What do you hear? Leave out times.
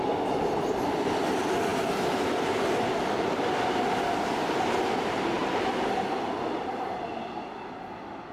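Seoul Subway Line 2 electric train running past close by on a railway bridge, with wheels on rail and a steady mid-pitched tone under the rush.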